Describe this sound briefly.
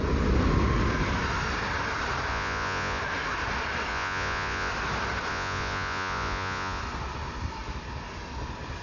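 Train passing.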